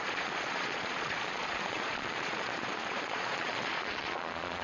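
Flash-flood water rushing down a street in a fast, foamy sheet: a steady, even rush, which has grown more intense as the flow builds. The sound shifts abruptly near the end.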